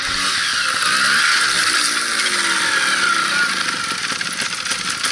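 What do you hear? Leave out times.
Trials motorcycle engine running with the bike lying on its side after a fall.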